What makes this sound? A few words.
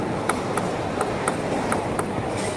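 table tennis ball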